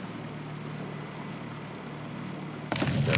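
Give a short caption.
A small dinghy motor running with a steady low hum.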